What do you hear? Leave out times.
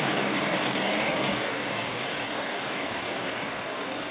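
Backhoe loader's diesel engine running as it digs earth.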